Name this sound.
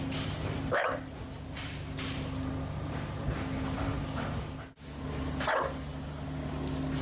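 dog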